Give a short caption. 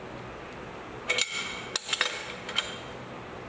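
Steel wrench clinking against the overarm clamp bolts of a horizontal milling machine as the overarms are tightened.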